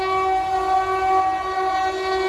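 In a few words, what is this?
train horn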